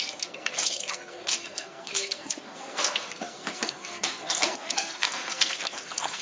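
Wet squishing and dripping from hands kneading and rubbing softshell turtle intestines with lime juice to clean them, a run of short, irregular squelches.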